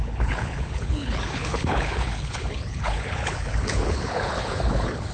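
Water sloshing and lapping around a small unpowered boat moving on a river, over a low uneven rumble. A few short knocks sound through it, the sharpest about one and a half seconds in.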